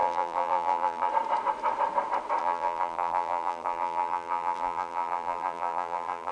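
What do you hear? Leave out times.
Garden-railway model train running along the track.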